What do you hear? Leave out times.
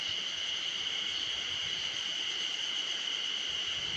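A chorus of spring cicadas singing in a steady, unbroken high buzz.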